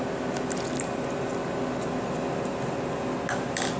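Almond liqueur poured from a plastic cup into a bowl of milk-soaked oats, a soft wet pour over a steady background hum, with two sharp clicks near the end.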